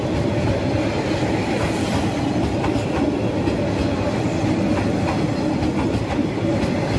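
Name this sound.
passenger train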